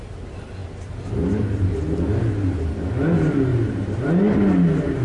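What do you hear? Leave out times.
A vehicle engine accelerating.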